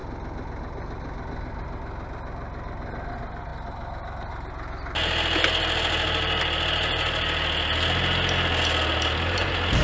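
Fordson Dexta tractor's three-cylinder diesel engine running steadily. About five seconds in, the sound abruptly becomes louder and fuller, and stays that way.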